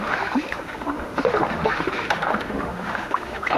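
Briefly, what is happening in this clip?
Kayak paddling: the paddle blades dip and splash in calm water.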